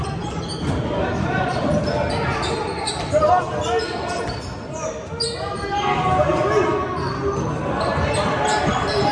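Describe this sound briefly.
Basketball game on a hardwood gym floor: the ball bouncing and dribbling in repeated knocks, with players and spectators calling out, echoing in a large gymnasium.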